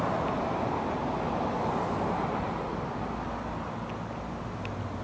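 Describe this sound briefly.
Traffic noise from a road vehicle passing by.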